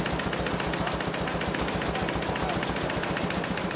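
Industrial multi-needle embroidery machine stitching at speed: a rapid, even clatter of needle strokes that runs on without pause.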